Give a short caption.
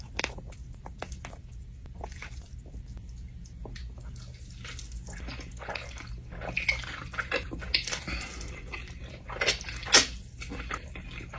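Close-up eating of extra-spicy instant ramen: noodles slurped and chewed, with a metal fork clicking and scraping against a plastic tub. The sounds are short and irregular, a few sharper ones standing out, over a faint low hum.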